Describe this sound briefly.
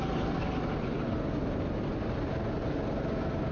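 Go-kart engine running at speed, its drone drifting a little up and down in pitch through the corners, with wind and road noise.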